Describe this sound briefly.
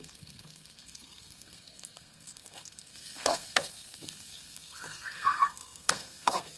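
Garlic frying in a steel wok with a steady sizzle.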